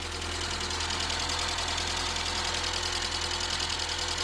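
Renault 5 engine idling steadily, heard up close under the open bonnet.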